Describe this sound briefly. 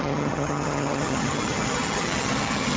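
Case IH 400 tracked tractor ploughing.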